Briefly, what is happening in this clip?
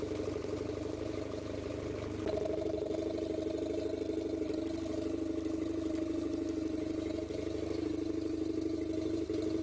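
Evinrude E-TEC 60 hp two-stroke direct-injection outboard running steadily at idle.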